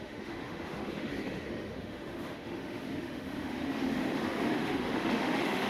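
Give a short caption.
Freight train cars, covered hoppers and lumber flatcars, rolling past close by.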